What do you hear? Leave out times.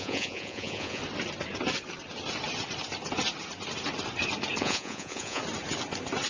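Automatic wire seal-inserting and crimping machine running: a steady mechanical noise with frequent, irregular sharp clicks and clacks from its moving parts.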